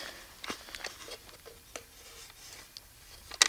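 A few faint, scattered clicks and taps from hands working at a wooden box trap.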